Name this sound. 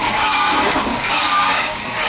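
electric motor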